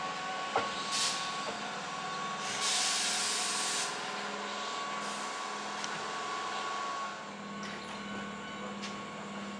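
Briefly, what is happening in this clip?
Older Keihan electric train standing in a station: its pneumatic brakes let out bursts of compressed-air hiss, a short one.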